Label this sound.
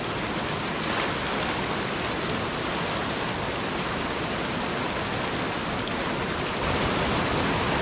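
river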